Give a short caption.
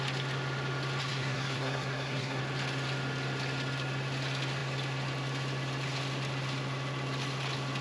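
TYM 574 diesel tractor driving a PTO-powered Titan 185 flail mower, the rotor grinding up dry brush and grass. A steady loud hum with scattered crackles of material being shredded.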